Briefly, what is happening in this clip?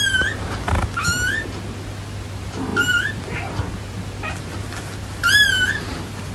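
Kitten mewing.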